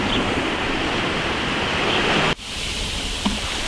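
Steady wind and sea-surf noise. It cuts off sharply about two and a half seconds in and comes back slightly quieter.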